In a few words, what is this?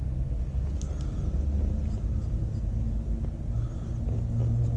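rumble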